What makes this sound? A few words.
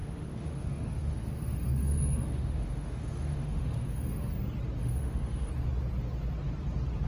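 traffic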